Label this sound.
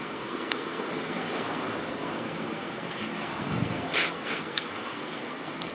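rustling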